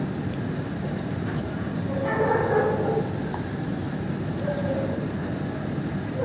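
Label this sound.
dog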